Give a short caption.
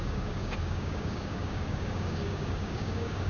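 Steady low background hum and hiss.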